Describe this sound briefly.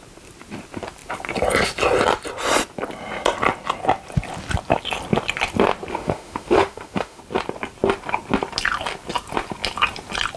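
Close-miked biting and chewing of sauce-glazed fried chicken drumsticks, the coating crunching in irregular clicks throughout.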